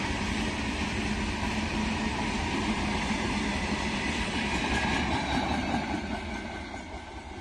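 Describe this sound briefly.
Open box wagons of an Indian Railways freight train rolling past on the rails with a steady loud rumble and clatter.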